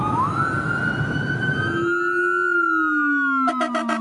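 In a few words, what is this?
fire truck siren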